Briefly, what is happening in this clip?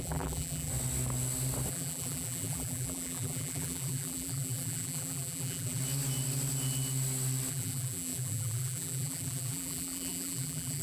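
Model hexacopter's electric motors and propellers droning close to the onboard camera, mixed with a rushing, wind-like noise.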